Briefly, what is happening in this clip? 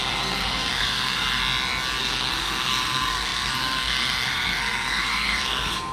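Corded electric pet clippers running with a steady buzz as they shave a Persian cat's fur.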